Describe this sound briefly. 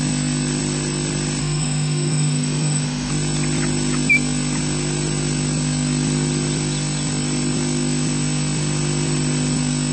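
Steady mains hum with a thin high whine from the nest camera's microphone, over which an osprey gives a handful of short, high chirps.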